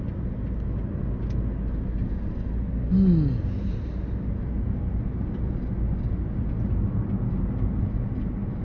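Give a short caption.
Steady low rumble of a car's engine and tyres heard inside the cabin of the moving car.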